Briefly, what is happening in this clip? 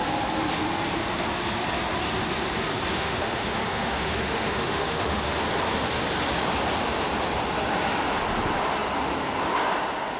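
An Osaka Municipal Subway 22 series train pulls out of an underground station. Its traction motors whine in several parallel tones that rise steadily in pitch as it accelerates, over wheel and rail noise that grows louder as the cars pass.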